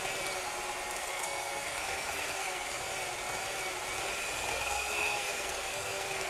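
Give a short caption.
Electric hand mixer running steadily, its beaters whipping thick urad dal batter in a steel bowl to make it fluffy; the motor's whine wavers slightly in pitch as the beaters work through the batter.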